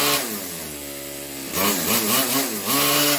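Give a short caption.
Bored-out OS FS-40s four-stroke glow model engine, fitted with an 8 mm carburetor, running and revved up and down repeatedly as the throttle is opened and closed. It runs very well and picks up speed sharply each time the carb opens.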